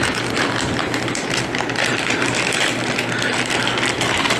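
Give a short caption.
Clear plastic zip bag crinkling as hands open it and pull out a plastic connector, with many small crackles throughout.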